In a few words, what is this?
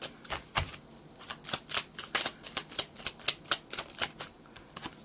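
shuffling cards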